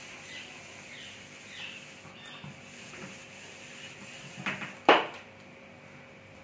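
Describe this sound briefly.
Whiteboard duster being rubbed over a whiteboard to wipe off marker writing, in faint strokes.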